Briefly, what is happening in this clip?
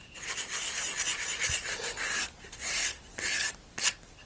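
Sandpaper on a sanding block rubbing the cut end of a small launch-lug tube, cleaning off the burr from the cut.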